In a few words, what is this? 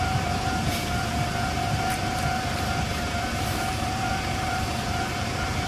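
electric train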